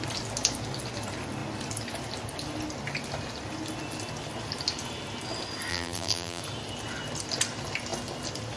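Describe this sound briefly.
Breadcrumbed, egg-coated chicken cutlets shallow-frying in hot oil in a pan: a steady sizzle with many scattered crackles and pops.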